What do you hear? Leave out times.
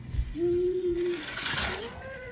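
A young child's voice making drawn-out, wavering vocal sounds: a short one, a longer held one.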